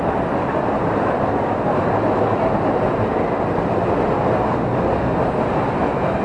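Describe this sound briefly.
Steady rumbling background noise that stays even throughout, with no distinct events standing out.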